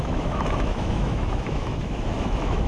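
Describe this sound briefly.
Heavy wind rumble on a helmet-mounted camera's microphone as a mountain bike descends fast, with scattered clicks and rattles from the tyres and bike rolling over loose stones and dirt.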